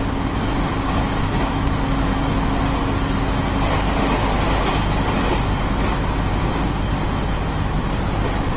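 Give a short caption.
Running sound inside a JR East 701 series electric multiple unit car under way.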